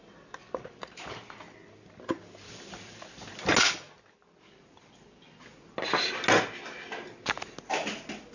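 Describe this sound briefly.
Handling noise around an industrial flatlock sewing machine that is not running: scattered clicks and knocks.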